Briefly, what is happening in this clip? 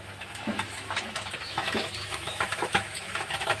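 Egg omelette frying gently in oil in a frying pan, with faint, irregular crackling and popping.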